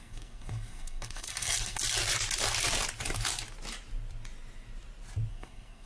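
Foil wrapper of a hockey card pack being torn open and crinkled in the hands, loudest from about one and a half to three and a half seconds in, with softer rustling of the wrapper and cards either side.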